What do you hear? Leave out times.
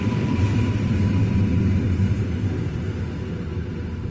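Electric multiple unit train running past along the platform.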